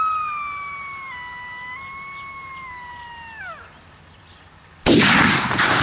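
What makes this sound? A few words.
deer call, gunshot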